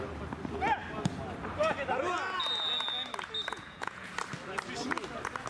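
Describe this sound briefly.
Players shouting.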